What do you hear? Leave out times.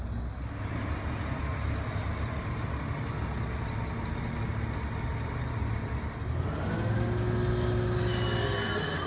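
Diesel engine of a large tracked hydraulic excavator working, its pitch rising and falling several times as it revs up and down under load.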